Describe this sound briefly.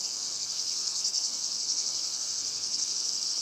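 A chorus of cicadas: loud, steady, high-pitched buzzing that runs unbroken.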